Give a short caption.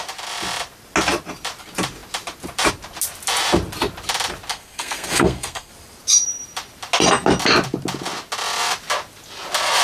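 Claw hammer knocking apart a wooden pallet.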